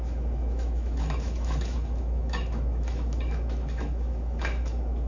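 Knife and fork cutting a sausage patty on a plate: a few light scrapes and clicks of cutlery against the plate, over a steady low hum.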